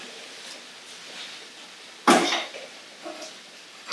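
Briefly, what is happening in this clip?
Irregular metal clanks and clinks of hand tools and motorcycle parts being handled and fitted.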